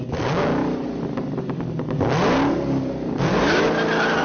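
A car engine running and being revved, its pitch sweeping up and back down several times.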